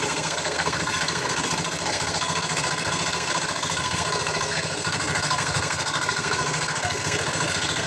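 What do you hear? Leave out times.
Small engine running steadily, driving an abaca fibre stripping machine while abaca stalks are pulled through it, with a fast, even beat throughout.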